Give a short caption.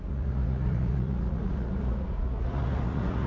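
BMW Z4 driving, heard from inside the car.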